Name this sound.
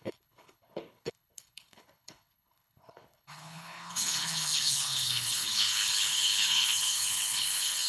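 rotary tool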